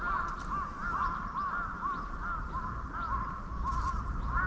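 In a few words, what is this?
bird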